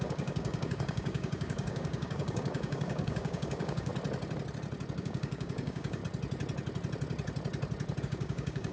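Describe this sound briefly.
Small engine of an outrigger fishing boat (bangka) running steadily under way, with a fast, even pulsing beat.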